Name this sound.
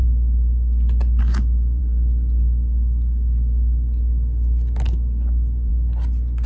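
cards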